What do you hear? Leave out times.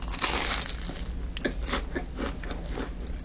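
Close-miked eating.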